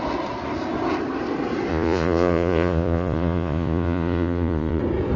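Fighter jet flying past overhead, its engine noise loud and steady, with a pitch that falls as it goes by early on.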